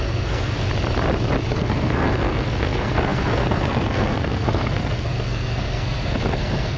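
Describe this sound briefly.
Motorcycle riding along steadily: wind buffeting the handlebar-mounted action camera's microphone over the drone of a 1994 Kawasaki Vulcan 500's parallel-twin engine.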